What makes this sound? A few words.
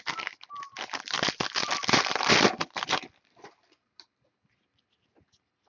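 plastic wrapper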